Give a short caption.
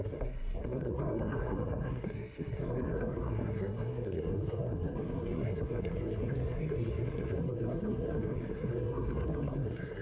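Underwater noise on a night dive: a steady, heavy low rush with gurgling from the diver's exhaled air bubbles, and faint wavering high tones coming and going.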